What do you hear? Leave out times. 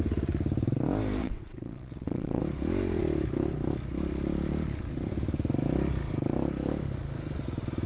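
Enduro motorcycle engine heard from on board the bike, revving hard with its pitch climbing and falling again and again under acceleration.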